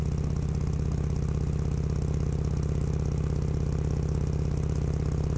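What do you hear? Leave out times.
Harley-Davidson Shovelhead FLH V-twin engine running at a steady, unchanging speed.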